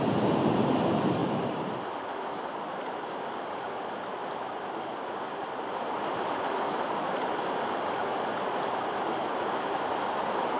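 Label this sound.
ambient noise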